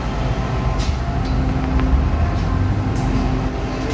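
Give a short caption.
MTR M-Train electric multiple unit heard from inside the car as it pulls away and accelerates: low rumble of the wheels on the rails under a faint traction-motor whine that slowly rises in pitch, with a few sharp clicks and rattles.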